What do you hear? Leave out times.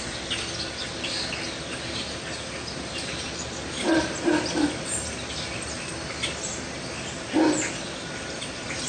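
Small birds chirping and twittering on and off throughout, over steady outdoor background noise.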